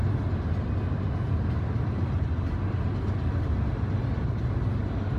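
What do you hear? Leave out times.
Steady low rumble of a car driving at highway speed, heard from inside the cabin: road and tyre noise.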